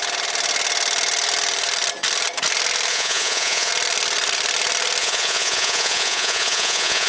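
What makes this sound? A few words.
impact wrench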